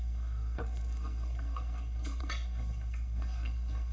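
Metal spoon clinking against a bowl while eating, with one sharp clink about a second in, scattered lighter taps and soft chewing between, over a steady low hum.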